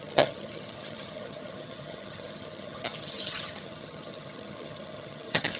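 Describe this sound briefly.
Water heating in a stainless steel pot on an induction cooktop, a steady bubbling hiss with a faint steady hum.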